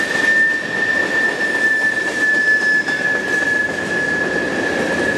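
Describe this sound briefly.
Covered hopper cars of a freight grain train rolling across a steel trestle bridge: a steady rumble with wheel clatter.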